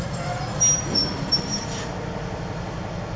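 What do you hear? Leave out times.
Diesel switcher locomotive running as it slowly pulls a cut of boxcars, its engine droning steadily.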